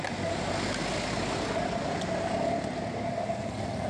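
Road traffic: a passing vehicle's engine hum swells through the middle and fades, over a steady traffic noise, with a few light clicks.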